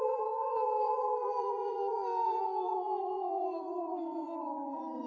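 A person's voice doing one long ghostly howl, an 'oooo' held for about six seconds, slowly sinking in pitch and then sliding sharply down and out just before the end.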